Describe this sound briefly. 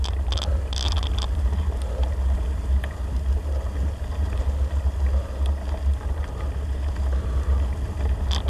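Bicycle rolling over a gravel track, heard from a camera mounted on the bike: a steady low rumble with frequent rattling clicks from the bumpy surface.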